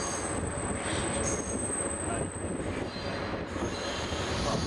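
Sleeper train moving out of the station, its wheels running noisily over the tracks, with a thin, high, steady squeal from the wheels for about two seconds mid-way.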